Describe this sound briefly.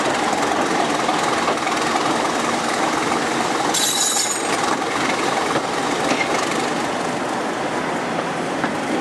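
Class 31 diesel locomotive's English Electric V12 engine working as it hauls the train, heard close alongside the loco together with its wheels running on the track.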